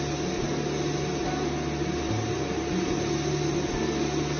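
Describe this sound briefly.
BASE steam sterilizer running, with steam hissing steadily from its accessory wand over a steady machine hum that holds one pitch.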